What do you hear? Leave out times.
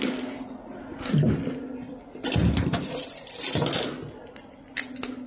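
Dry firewood and kindling being handled and shifted while a wood stove is loaded.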